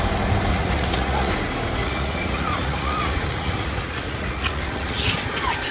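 Steady low hum of an idling vehicle engine, with a few faint, short high squeaks and chirps over it.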